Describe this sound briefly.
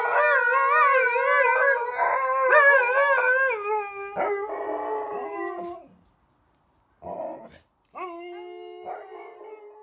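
Siberian husky howling.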